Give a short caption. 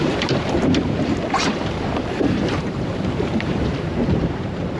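Wind buffeting the microphone over water slapping against a fishing boat's hull in a chop, with a few short knocks.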